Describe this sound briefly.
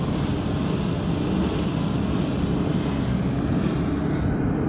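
Husqvarna FS 700 D diesel walk-behind floor saw, a 30-inch diamond-blade road saw, running loud and steady at high throttle.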